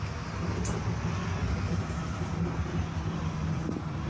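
Model train running on the layout's track: a steady low rumble and hum with a couple of faint clicks.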